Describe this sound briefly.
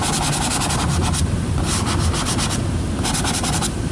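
Red soft chalk pastel stick rubbed over toned gray drawing paper: a faint, dry scratching of quick back-and-forth strokes that comes in several runs with short pauses between.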